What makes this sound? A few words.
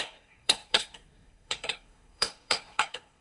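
hammer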